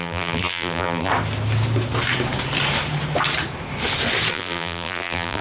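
Paper napkins being handled and moved across the table, giving a series of short, irregular rustles over a faint low hum.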